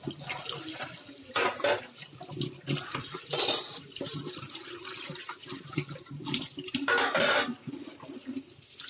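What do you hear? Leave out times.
Dishes being washed by hand at a stainless steel sink: tap water running and splashing while steel plates and bowls are scrubbed and rinsed, clinking and clattering against each other and the sink. The clatter comes in several loud spells.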